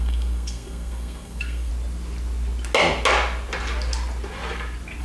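Eating sounds: a metal spoon scraping and clinking in a glass bowl of creamy chicken and rice, with chewing. Two sharp clicks close together about three seconds in, over a steady low hum.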